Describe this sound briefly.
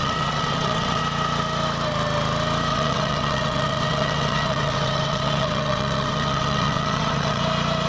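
BCS 850 walk-behind tractor's engine running steadily while driving a Berta rotary plow through sod.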